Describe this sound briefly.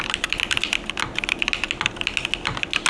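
Continuous fast typing on a Geonworks Frog mechanical keyboard with lubed Alpaca v2 linear switches on an aluminum plate: a dense run of keystroke clacks.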